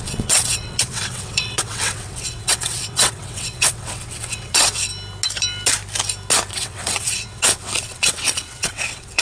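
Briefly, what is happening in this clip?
Steel shovel digging and scraping through dry, rocky soil, with loose stones clicking and clinking against the blade and each other.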